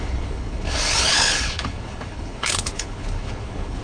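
Bosch cordless drill whirring briefly, its pitch rising and falling within under a second as the trigger is squeezed and released, then a short burst of ratcheting clicks from the chuck as the drill bit is fitted and tightened.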